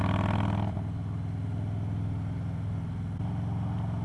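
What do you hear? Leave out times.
Harley-Davidson Dyna Low Rider S V-twin engine running at speed as the bike rides along the freeway.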